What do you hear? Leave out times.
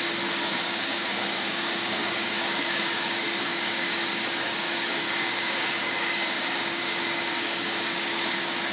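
Electric floor cleaning machine running steadily, its scrubbing pad working across a terrazzo floor.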